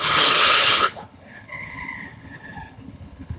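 A vaper's breath on a single-battery tube mechanical mod: one loud airy hiss about a second long near the start, then faint thin whistling tones.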